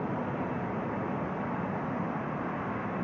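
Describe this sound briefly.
Boeing 747's jet engines producing a steady, loud rumble.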